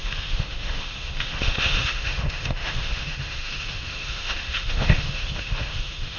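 Skis sliding and scraping over groomed snow, a steady hiss, with wind rumbling on the microphone. Light clicks throughout and a sharper knock about four and a half seconds in.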